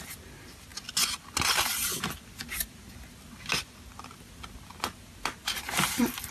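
Glossy photo-book pages being turned by hand: a few soft paper swishes, with several short sharp clicks of the paper in between.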